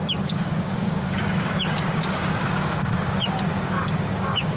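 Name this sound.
bird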